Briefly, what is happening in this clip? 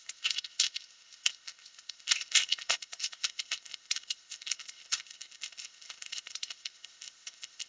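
Irregular small clicks, creaks and crackles of plastic as screwdrivers pry the lens of a Nissan Leaf LED headlamp away from its housing, the latches and stringy sealant giving way.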